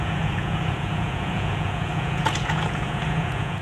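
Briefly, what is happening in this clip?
Electric water pump motor running with a steady low hum.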